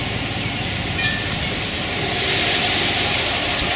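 Outdoor ambient noise: a steady hiss that swells about halfway through.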